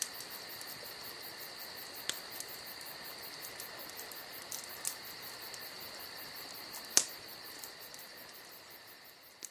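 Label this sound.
cricket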